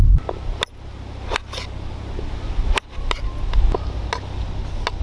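Knife chopping food, about six sharp, irregularly spaced strokes.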